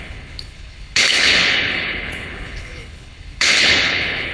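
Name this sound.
pistol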